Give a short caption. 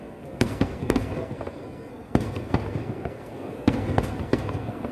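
Kerala temple-festival fireworks (vedikkettu) going off: an irregular string of sharp bangs, several in quick clusters, over a continuous low rumble.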